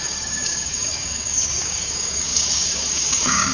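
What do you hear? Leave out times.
Steady high-pitched insect drone.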